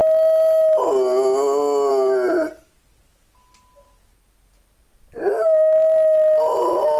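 Rottweiler howling in long drawn-out howls, some held on one steady note and some wavering in pitch. A quiet pause of about two and a half seconds falls in the middle.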